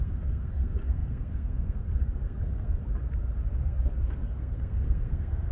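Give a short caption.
Outdoor ambience: a steady low rumble with scattered faint clicks and ticks.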